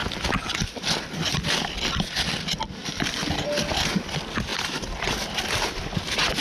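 Footsteps crunching through dry leaf litter and twigs, in an irregular walking rhythm.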